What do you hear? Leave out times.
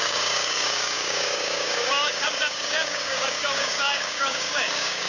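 Aurora AGI6500DE portable diesel generator just started after glow-plug preheating.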